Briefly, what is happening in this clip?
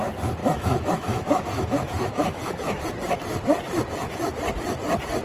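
Small red-handled hand saw cutting into a birch log.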